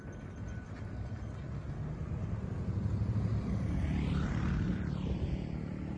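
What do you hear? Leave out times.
Heavy trucks hauling loaded flatbed trailers drive by on a road, with their engines and tyres rumbling.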